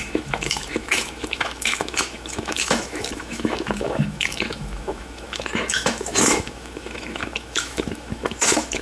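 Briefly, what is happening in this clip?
Close-miked eating: chewing and mouth smacks as fufu dipped in cocoyam soup and chewy cow tripe are eaten by hand, with many scattered sharp clicks and smacks.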